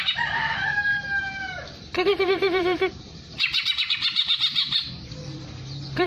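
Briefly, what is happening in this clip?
Caged greater green leafbird (cucak hijau) calling.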